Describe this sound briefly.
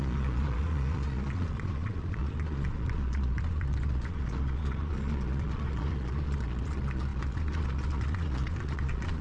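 Pulling tractor's engine running steadily at low revs, heard from inside the cab as the tractor rolls slowly along the track.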